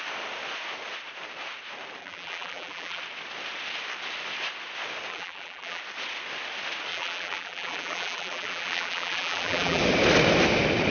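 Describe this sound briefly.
Wind and road noise on a helmet-mounted camera while riding a road bike.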